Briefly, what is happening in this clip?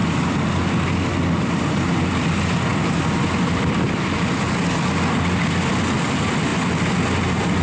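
Kubota rice combine harvester's diesel engine running steadily while the machine cuts through standing rice.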